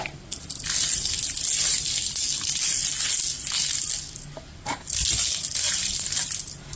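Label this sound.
parchment paper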